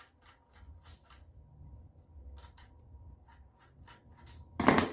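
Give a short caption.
A small screwdriver undoing the screws on the underside of a plastic Hive heating receiver: a run of small, irregular clicks and ticks as the screws turn.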